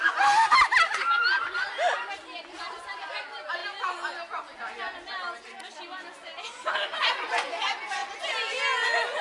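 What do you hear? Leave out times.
Overlapping chatter of several girls' voices.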